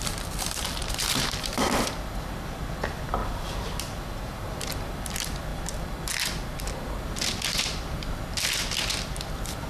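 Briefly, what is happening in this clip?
Baking parchment crinkling and rustling under hands pressing, stretching and rolling out pizza dough on a wooden board. A few sharp knocks stand out.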